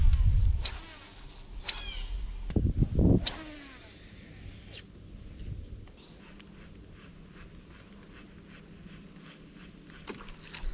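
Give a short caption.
Low rumble and scattered knocks from a chest-mounted camera being handled and carried, under a steady high insect drone. Later comes a quieter stretch of fine, rapid ticking from a fishing reel being wound in.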